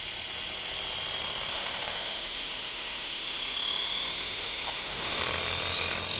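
Air Hogs Twin Thunder toy R/C tandem-rotor helicopter in flight, its small electric motors and twin rotors whirring with a steady high whine. Near the end the whine cuts off with a sharp knock as the helicopter comes down.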